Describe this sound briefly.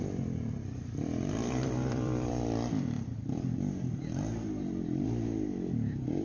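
Motorcycle engine revving, its pitch rising and falling again and again as the throttle is opened and closed.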